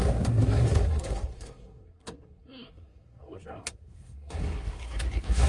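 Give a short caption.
V8 drag-car engine turning over on the starter without staying running.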